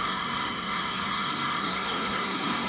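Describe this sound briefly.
Refrigerator running.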